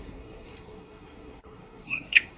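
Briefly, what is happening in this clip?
Small birds singing.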